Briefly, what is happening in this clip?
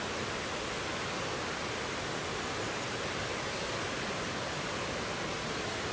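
Stream water rushing over rocks in small cascades: a steady, even rush.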